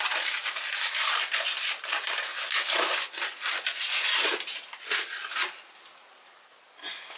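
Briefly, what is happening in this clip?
Plastic packaging of a furniture hardware pack crinkling and crackling as it is handled and opened, with light clicks of small metal bolts, on and off with a couple of brief pauses.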